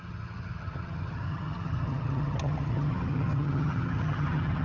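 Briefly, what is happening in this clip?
A road vehicle running steadily, engine hum and tyre noise growing gradually louder.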